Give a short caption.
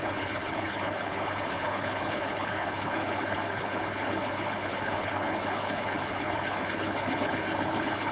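Metal lathe running steadily with a low hum, its turning tool taking a power-fed cut along a bar of cast aluminium.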